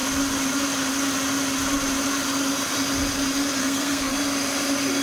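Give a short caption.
Countertop blender running on high, blending a fruit smoothie.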